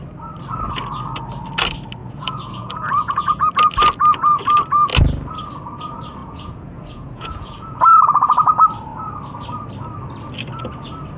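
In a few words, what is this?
zebra dove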